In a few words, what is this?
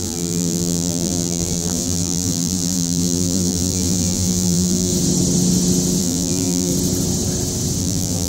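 insects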